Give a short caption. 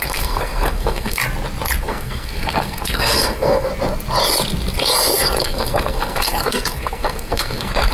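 Close-miked chewing and biting of red-braised pork belly and rice: wet mouth sounds and frequent sharp clicks, with louder bites at irregular intervals.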